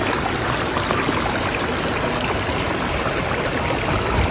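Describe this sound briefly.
Shallow stream water flowing and trickling over rocks close to the microphone, a steady rushing with no breaks.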